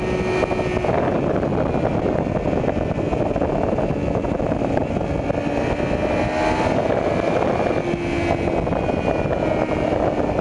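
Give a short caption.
Sport motorcycle engine running at cruising speed under heavy wind rush, with the engine note drifting gently up and down.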